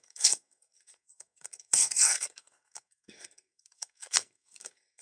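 A Panini Premier League 2024 trading-card pack torn open by hand. There is one longer rip about two seconds in, with short crinkles and rustles of the wrapper before and after it.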